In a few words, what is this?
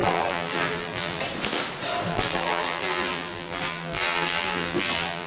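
knocks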